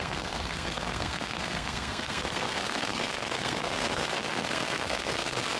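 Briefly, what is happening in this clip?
Steady rain falling on wet pavement, a dense patter of drops.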